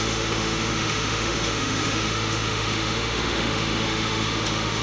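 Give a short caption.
Case 580K backhoe loader's four-cylinder diesel engine running steadily under load while the backhoe bucket rips through brush.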